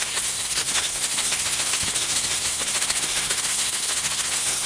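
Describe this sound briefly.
Plastic-gloved hands rubbing a wet, soapy Karachay wool felt slipper against bubble wrap: a steady crackling rustle of many small clicks, the sound of fulling the felt down to size.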